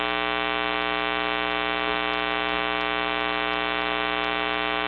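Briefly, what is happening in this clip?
Steady electrical mains hum with a buzzy stack of overtones that never changes, picked up on a security-camera recorder's audio line rather than any sound from the street.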